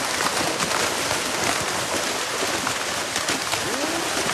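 Dozens of fish thrashing and leaping at the surface inside a drag net being hauled in, a dense, continuous patter of splashes like heavy rain.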